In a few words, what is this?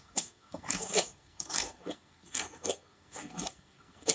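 paint stroke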